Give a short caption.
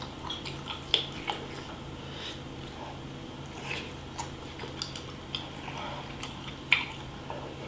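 Close-up eating sounds: biting and chewing skewered fish cake (eomuk), with scattered small clicks and clinks of the ceramic bowl and the wooden skewers against dishes, over a faint steady hum.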